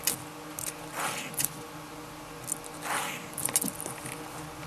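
Pencil drawing straight lines along a metal ruler on paper: two soft scratchy strokes, with light clicks and taps as the ruler is shifted down the page. A faint steady hum runs underneath.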